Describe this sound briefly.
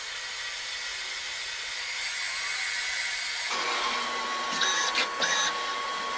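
CNC lathe cutting a thread on a metal shaft in repeated passes: a steady whine.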